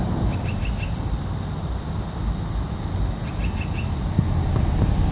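Outdoor ambience: a steady low rumble with a few faint, short bird chirps in the background.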